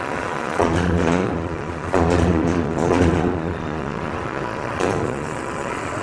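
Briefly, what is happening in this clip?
Steady rumble of vehicle engines.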